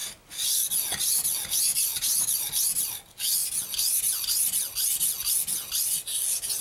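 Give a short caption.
Steel knife blade being stroked across a 400-grit coarse whetstone, a long run of rasping scrapes with brief gaps, setting a new edge on a blade that has just been dulled.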